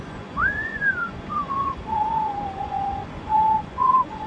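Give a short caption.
A person whistling a slow, wandering tune, rising and falling in short notes for most of the stretch, over the steady rush of river water.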